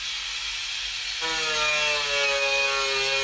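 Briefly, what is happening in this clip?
Handheld electric power tool working on an aluminium boat hull.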